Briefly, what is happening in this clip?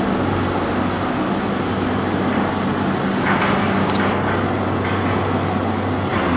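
Excavator engine running steadily while its hydraulic rotating timber grab handles logs, with scattered knocks and clatters of logs striking each other.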